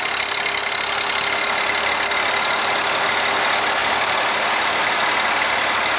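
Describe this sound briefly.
Farm tractor diesel engines running as the tractors drive over a silage clamp to pack it down.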